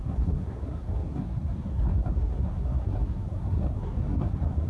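Narrow-gauge Talyllyn Railway carriage rolling along the track: a steady low rumble with frequent irregular clicks and rattles from the wheels and coach.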